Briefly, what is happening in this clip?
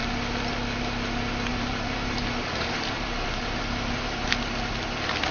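Big truck tire rolling slowly over stacked blister packs and crushing them.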